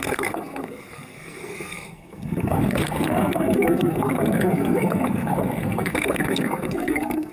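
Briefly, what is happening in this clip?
A scuba diver's exhaled bubbles gurgling and rushing from the regulator, in two long bursts.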